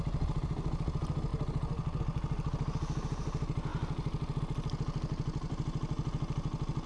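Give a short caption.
A KTM Duke's single-cylinder engine idling steadily with an even, quick pulse.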